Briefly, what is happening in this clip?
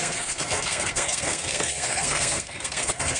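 Hail drumming hard on a vehicle's windshield and roof, heard from inside the moving vehicle: a dense, continuous clatter of impacts over a low rumble of engine and road.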